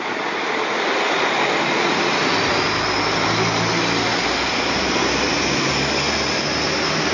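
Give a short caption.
Diesel multiple unit (Alstom Coradia LINT) pulling out and passing close by, its diesel engines running under power as it moves off and draws away.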